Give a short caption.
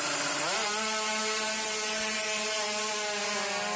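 Small drag-race motorcycle engines revving, the pitch rising and falling again and again. After a sudden cut, an engine holds a steady high note.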